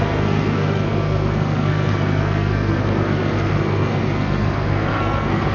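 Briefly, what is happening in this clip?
Roadside traffic noise.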